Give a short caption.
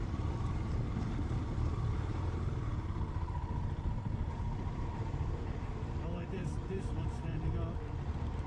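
Motorcycle engine running steadily while riding, with a heavy low rumble of wind on the camera's microphone. The sound changes abruptly several times where shots are cut together.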